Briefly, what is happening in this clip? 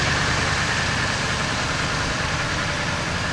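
Heavy three-axle fire engine (a large tank tender) driving past slowly on a dirt forest track, its diesel engine running steadily.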